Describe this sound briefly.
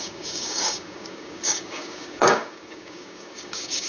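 Plastic parts of a Mercedes COMAND control knob handled on a bench: a few sharp plastic clicks and knocks.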